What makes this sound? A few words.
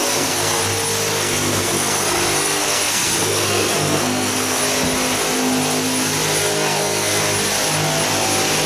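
motor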